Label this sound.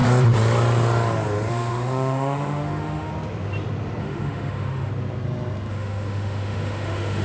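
car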